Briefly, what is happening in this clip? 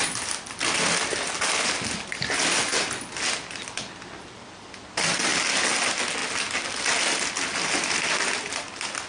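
Crinkly fabric cat tunnel rustling and crackling in irregular bursts as cats scramble in and on it.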